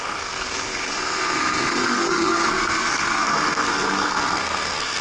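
H0-scale model train, a pair of BN F45 locomotives pulling covered hoppers, passing close by: the electric motors' hum and the rumble of wheels on the rails swell to a peak in the middle and fade again, with a few sharp clicks, over a steady hiss.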